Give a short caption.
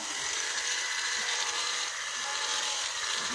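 Electric sheep-shearing clippers running with a steady buzz as they cut through the fleece.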